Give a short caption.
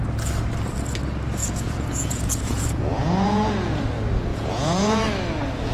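Climbing rope and metal rigging hardware scraping and clicking against a rigging pulley and the bark of a fir trunk as the rope is handled, over a steady low hum.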